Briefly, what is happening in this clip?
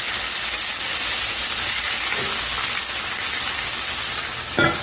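Food sizzling in a hot cast-iron skillet, broken by two sharp knocks.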